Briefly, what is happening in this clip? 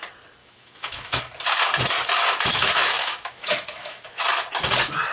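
Metal clattering and scraping in irregular bursts, as of tools or metal parts handled at a workbench.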